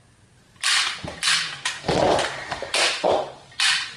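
A rapid, unevenly spaced string of about six sharp gunshot cracks from a toy pistol, starting about a second in, each dying away quickly.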